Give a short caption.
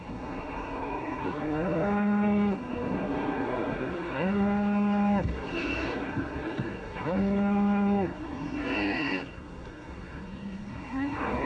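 Beef cattle mooing.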